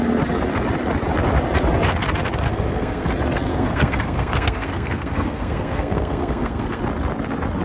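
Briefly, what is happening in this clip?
Motorcycles running on the road, with wind rushing over the microphone.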